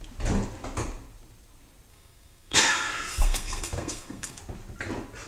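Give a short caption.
Handling noises close to the microphone.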